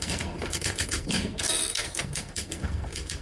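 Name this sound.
typewriter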